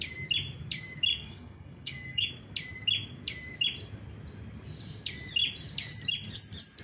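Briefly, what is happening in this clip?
Female black-winged flycatcher-shrike (jingjing batu) calling.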